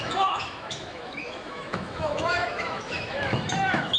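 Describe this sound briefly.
Basketball being dribbled on a hardwood gym floor, its bounces ringing in a large hall over a steady babble of crowd and player voices.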